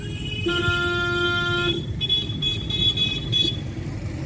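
A vehicle horn honks one steady note for about a second, starting about a second in, over the low rumble of a vehicle driving along the road. A shriller tone sounds on and off until nearly four seconds in.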